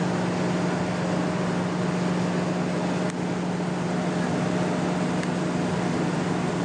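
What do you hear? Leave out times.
Kenworth semi truck's diesel engine idling steadily, a low even hum that does not change.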